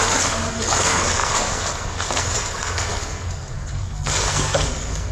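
Water splashing and sloshing as hands grope through shallow water, a steady run of splashing that eases off about three and a half seconds in.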